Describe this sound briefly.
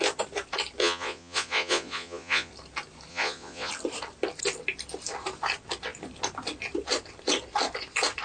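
Close-miked eating sounds.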